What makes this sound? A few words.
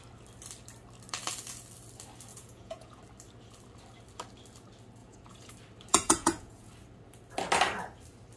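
wooden spoon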